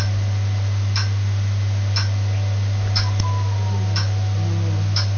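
Clock ticking once a second over a steady low hum.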